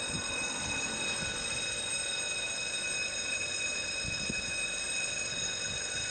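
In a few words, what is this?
crossing bell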